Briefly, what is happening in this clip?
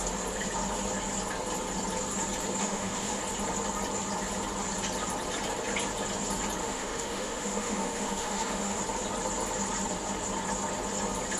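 Aquarium water circulating steadily: a continuous running-water sound with a faint steady hum under it.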